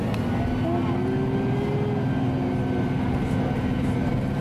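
A 2008 ElDorado National E-Z Rider II MAX CNG bus's Cummins Westport B Gas Plus engine and Allison B300R transmission running at a steady speed, heard from inside the cabin: a steady drone under a steady high whine.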